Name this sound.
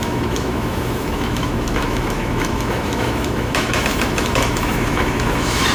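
stirring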